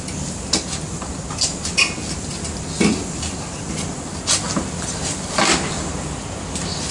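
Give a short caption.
Beer cans knocking and clinking on a concrete floor as a toddler picks them up and stands them upright: about ten separate short knocks, irregularly spaced.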